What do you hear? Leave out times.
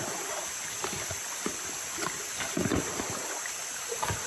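Gear being unpacked from a backpack: fabric rustling and scattered knocks as items are set down on river pebbles, over the steady rush of a stream.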